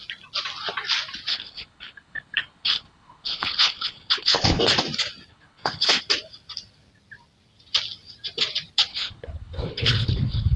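Irregular light scuffs and pats on bare dirt from quick footwork in flip-flops and a rooster darting about, in scattered clusters. A low rumble on the microphone comes in near the end.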